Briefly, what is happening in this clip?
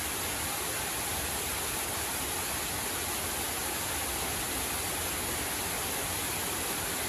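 River water rushing steadily over a low stepped weir and rocks, a dense unbroken wash.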